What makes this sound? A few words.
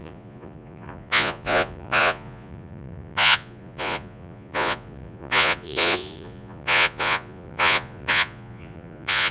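air blow gun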